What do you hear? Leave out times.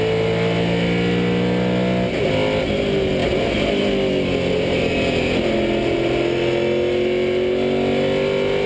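Lola T70 Mk3b's V8 engine heard from inside the cockpit at racing speed.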